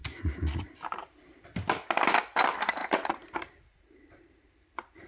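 Plastic pegboard pegs clattering and clicking against each other and a plastic bin as they are handled, in a dense run of rattles in the middle, after a dull thump near the start.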